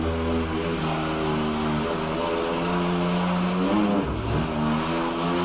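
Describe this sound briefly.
Pair of new electric motors, rated 12,000 RPM at 12 V, running hard in a 3D-printed RC jet boat, spinning the jet impeller and churning water, with a loud steady whine.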